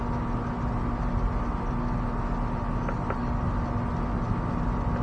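Steady mechanical hum with a low rumble, and two faint ticks about three seconds in.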